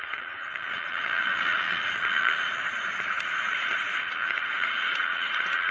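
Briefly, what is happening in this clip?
Steady rushing wind and tyre noise on a mountain bike's camera during a fast descent on asphalt.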